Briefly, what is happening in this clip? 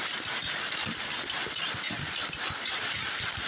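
Power looms weaving: a dense, steady clatter of rapid knocks and clicks from several looms running at once.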